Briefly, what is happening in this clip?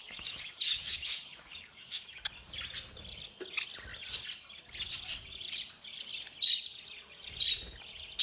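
A flock of budgerigars chattering, with many short high chirps and squawks overlapping without a break. A few brief low rumbles sound beneath them.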